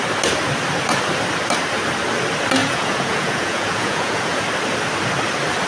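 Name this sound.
machete chopping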